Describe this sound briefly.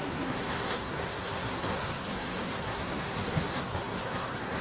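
Freight train cars rolling past on the rails with a steady rush of wheel noise.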